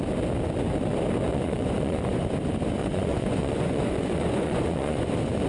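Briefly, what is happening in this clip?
Motorcycle cruising at steady road speed, heard from a camera mounted on the bike: a constant low rumble of engine and wind rush with no gear changes or breaks.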